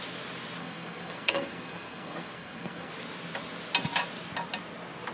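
A few sharp clicks and knocks of hands working at a walk-behind trencher's front tire, loudest in a quick cluster about three and a half seconds in, over a steady low hum.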